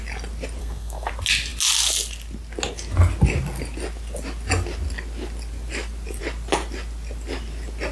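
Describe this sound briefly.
Close-up biting and chewing of baklava, the flaky phyllo pastry crunching in many small, irregular crackles.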